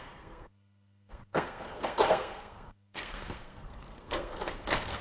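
Clear plastic bag wrapping around a large RC monster truck crinkling and rustling as the truck is handled, in irregular bursts with a few sharp clicks.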